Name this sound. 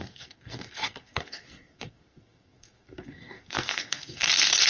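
card pack wrapper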